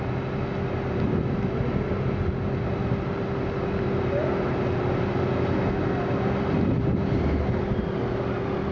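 Docked car ferry's engines and onboard machinery running, a steady drone with a constant hum tone, with some wind on the microphone.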